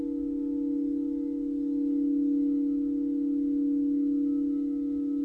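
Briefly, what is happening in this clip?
Quartz crystal singing bowls ringing together in long, overlapping low tones that waver in a slow pulse.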